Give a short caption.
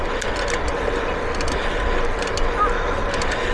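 Wind rumbling on the microphone of a moving bicycle, with a faint steady hum and a few scattered light clicks and ticks.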